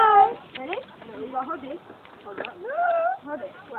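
A girl's high-pitched wordless squealing: one long wavering squeal at the start, then short cries and a rising whine about three seconds in.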